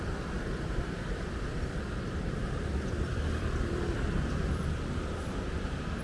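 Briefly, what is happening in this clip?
Steady city street traffic noise, a continuous hum of passing cars and other vehicles.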